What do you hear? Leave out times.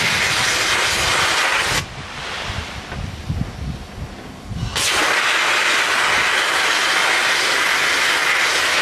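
Compressed-air sandblasting gun blasting abrasive onto a moped frame.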